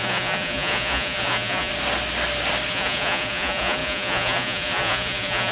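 Steady hiss with a faint steady hum: the background noise of the shuttle launch-countdown broadcast audio between callouts.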